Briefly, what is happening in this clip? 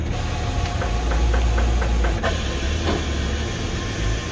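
Semi-truck's air suspension being raised.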